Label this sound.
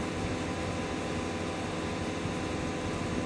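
reversing alarm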